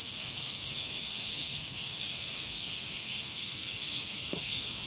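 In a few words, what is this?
cicada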